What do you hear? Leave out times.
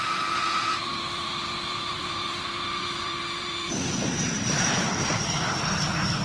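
Boeing B-52 Stratofortress's jet engines whining at high pitch, spooling up and sliding in pitch across several cut-together clips.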